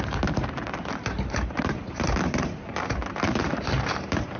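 Fireworks display: aerial shells bursting in a rapid, irregular run of sharp bangs, about three a second.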